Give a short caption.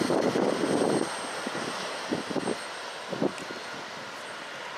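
Freight train of autorack cars rolling past close by, wheels clattering and knocking over the rails.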